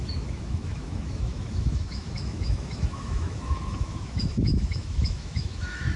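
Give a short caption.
Birds calling in the open.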